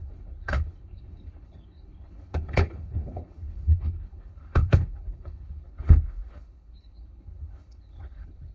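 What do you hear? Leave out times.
Hands working at a boat's canvas canopy and its lining: irregular rustles, clicks and knocks, about half a dozen sharp ones, against a steady low wind rumble on the microphone. A few faint bird chirps come through now and then.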